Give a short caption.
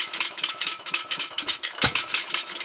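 A 1916 Fairbanks Morse 1.5 hp headless hit-and-miss stationary engine running.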